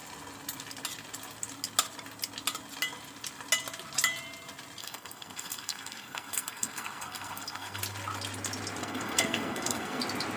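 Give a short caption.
Egg-coated slices of jenang frying in hot oil in a wok.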